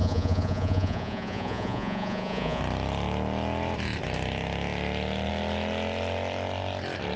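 Harley-Davidson V-twin with SVT Boneshakers slip-on mufflers accelerating hard through the gears. The exhaust note climbs in pitch, drops at a gear change about halfway through, climbs again, and drops at another change near the end.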